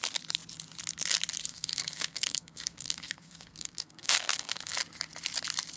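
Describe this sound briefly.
Foil wrapper of a 2013 Momentum football card pack being crinkled and torn open by hand, a dense crackling.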